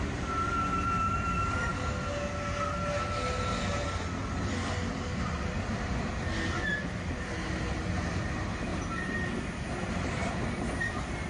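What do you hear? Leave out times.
SSR grain train.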